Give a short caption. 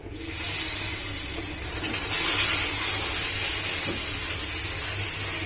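Boiled raw-mango pieces tipped into hot jaggery syrup in a metal wok.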